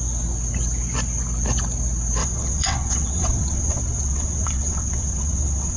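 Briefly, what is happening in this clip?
Steady, high-pitched trilling of crickets in an unbroken chorus.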